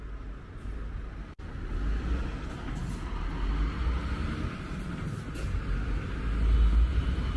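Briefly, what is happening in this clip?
Road traffic on a city street.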